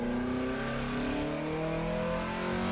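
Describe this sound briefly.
Toyota 4A-GE twin-cam four-cylinder with 52 mm individual throttle bodies and open velocity stacks, pulled at full throttle on a dyno with its revs climbing steadily.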